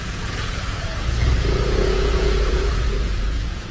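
A motor vehicle passing close by, its engine rumble swelling about a second in and fading near the end, over a steady hiss of rain.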